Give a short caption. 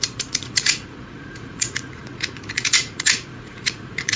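Irregular sharp plastic clicks and snaps from a small spring-loaded plastic lever assembly out of an HP DeskJet 2130 printer, worked back and forth by hand.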